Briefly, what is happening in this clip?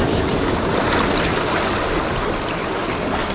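Sea water surging and washing in among the rocks of a jetty.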